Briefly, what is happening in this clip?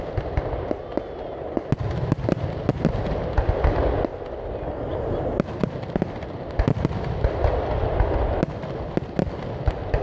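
Aerial firework shells bursting in a dense, continuous volley.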